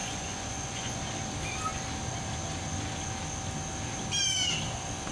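Steady high-pitched insect drone, with one short bird call about four seconds in.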